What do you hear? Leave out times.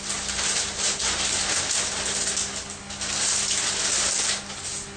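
Crinkling and rustling of a large plastic sheet being unfolded and spread over a cloth-wrapped leg, in irregular bursts. A faint steady low hum runs underneath.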